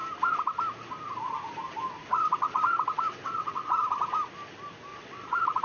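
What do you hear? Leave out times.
Zebra dove (perkutut) cooing.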